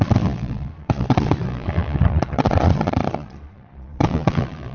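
Fireworks display: aerial shells bursting in quick clusters of sharp bangs, with crackling between them and a brief lull about three and a half seconds in.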